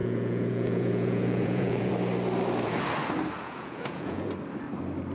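GINAF Dakar rally truck's diesel engine running hard as the truck drives toward and past at speed. The steady engine drone breaks into a broad rush of noise as it passes, about three seconds in, then sounds lower and quieter as the truck drives away.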